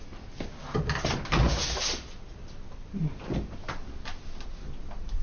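Refrigerator door being handled and pulled open: a few clicks and knocks from the handle and door, with a louder rush about one and a half seconds in, then lighter knocks and rustles.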